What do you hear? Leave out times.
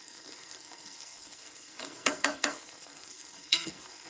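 Meat tagine sizzling faintly in a clay tagine on the stove, its sauce cooked down until none is left. A metal spoon stirs it.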